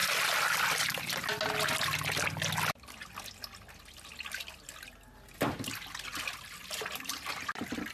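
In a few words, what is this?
pouring water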